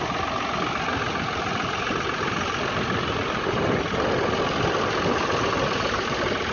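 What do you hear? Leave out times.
Blue Ford tractor engine running steadily while the tractor drives and turns with a mounted plough.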